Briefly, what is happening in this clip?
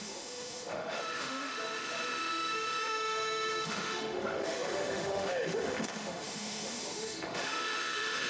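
Two-head automatic pouch filling machine running its fill cycles.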